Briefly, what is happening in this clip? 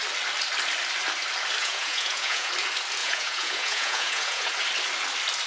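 Steady rush of hot-spring water pouring into a rock-lined open-air bath.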